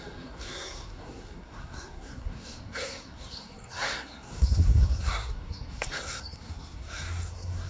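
A man breathing hard between efforts, in a series of short, forceful exhales. A low rumble comes about halfway through, and a sharp click follows shortly after.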